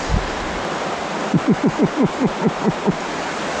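A steady rush of flowing river water and outdoor air. About one and a half seconds in, a quick run of about nine short squeaks falls in pitch, roughly five a second.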